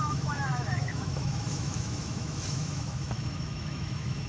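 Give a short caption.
A steady low engine-like rumble runs throughout.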